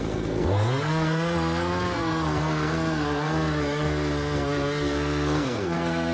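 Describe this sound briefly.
Petrol chainsaw revving in swells.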